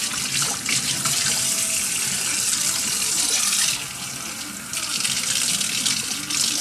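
Steady rush of running water, like a tap running into a sink, easing off for about a second some four seconds in.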